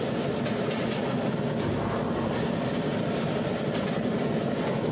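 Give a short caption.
Steady industrial machine noise with a low hum from a hot forging press working red-hot metal in a die.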